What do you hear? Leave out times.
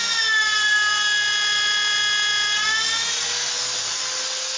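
Power drill spinning a Bosch DC dynamo's armature for a bench test: a steady high motor whine that sags in speed a few times.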